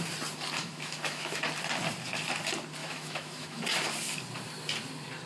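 Papers and a folder rustling as they are handled near a microphone: a run of short rustles, the loudest about four seconds in, over a steady low hum.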